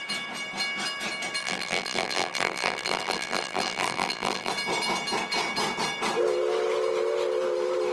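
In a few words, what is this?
steam train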